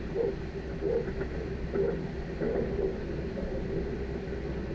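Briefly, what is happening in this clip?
Moscow Central Circle electric train (ES2G Lastochka) running, heard from inside the carriage.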